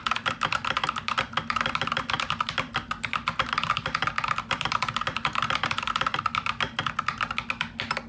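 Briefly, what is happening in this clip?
Typing on an Akko 3098 mechanical keyboard with its stock Akko CS Ocean Blue tactile switches and ASA-profile keycaps.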